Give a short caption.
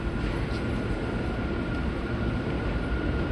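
R160 New York City subway train approaching and pulling into an underground station, a steady rumble with a high whine that slowly rises in pitch and grows louder.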